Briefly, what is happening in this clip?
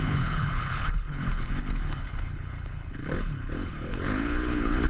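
Yamaha YZ250F 250 cc four-stroke single-cylinder motocross engine revving up and down over and over as the bike accelerates, shifts and slows around the track. Scattered knocks and clatter run through it.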